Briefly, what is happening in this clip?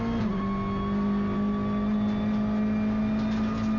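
Hyundai i30 N TCR race car's turbocharged four-cylinder engine heard from inside the cockpit at racing speed. The revs climb and drop back several times as the car shifts gears and brakes for corners.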